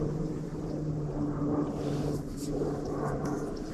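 Steady low hum of the bass boat's motor, with a low rumble of wind on the microphone. A few faint ticks come about halfway through.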